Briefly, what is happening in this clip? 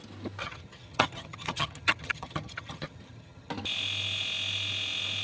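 Sharp plastic clicks and snaps from a breaker box cover and breakers being handled.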